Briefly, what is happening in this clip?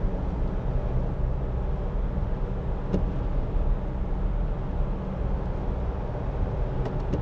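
Mitsubishi L200 2.5 DI-D four-cylinder turbo-diesel and road noise heard from inside the cab while driving.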